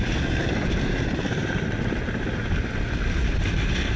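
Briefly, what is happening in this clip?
Helicopter turbine and rotor noise, loud and steady, mixed with wind buffeting the microphone during a winch descent below the hovering helicopter.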